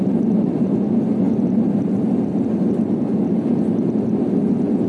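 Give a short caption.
Airliner cabin noise during descent on approach: the jet engines and the rush of air over the fuselage make a steady, deep, even rumble.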